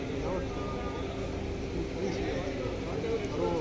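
Indistinct chatter of several voices talking over one another, over a steady low background rumble.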